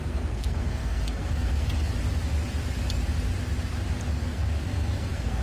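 Steady low background rumble with a few faint light clicks.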